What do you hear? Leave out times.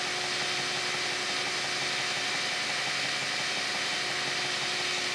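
Belt grinder running steadily, a motor hum with a faint whine over the belt's noise.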